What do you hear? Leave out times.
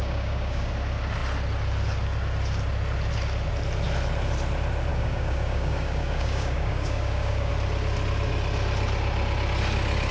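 John Deere 60G mini excavator's diesel engine running steadily, with a deep, even hum.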